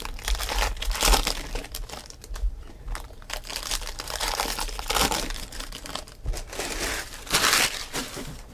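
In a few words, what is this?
card pack wrapper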